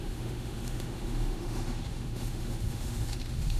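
Flatland BMX bike rolling on damp asphalt: a steady hiss of tyre noise with a few faint clicks from the bike.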